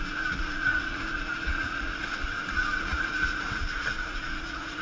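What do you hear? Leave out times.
Boat engine running steadily under way, with a steady drone, and water and wind rushing along the hull.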